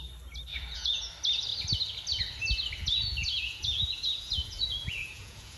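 A songbird singing a long string of short, high, down-slurred notes, about three a second, stopping about five seconds in.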